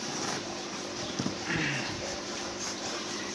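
Packing tape being picked at and peeled off the edge of a styrofoam shipping box, a scratchy noise over a steady low hum.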